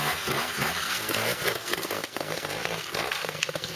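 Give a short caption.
Trials motorcycle engine revving in short, repeated bursts of throttle as the bike climbs over rocks, with clatter and scraping from the bike on the stones.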